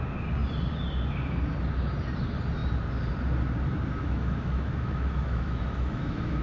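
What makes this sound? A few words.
ambient rumble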